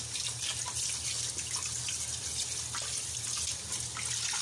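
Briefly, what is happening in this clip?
Tap water running and splashing into a stainless steel pot in a steel kitchen sink as hands rinse soaked spiny sea cucumbers, changing their soaking water.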